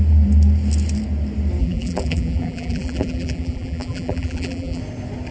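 Low droning background score fading out over a faint steady hum, with a few soft isolated clicks.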